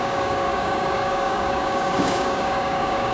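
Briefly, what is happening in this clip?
Warner & Swasey #5 ram-type turret lathe running under power, a steady gear whine of several fixed tones.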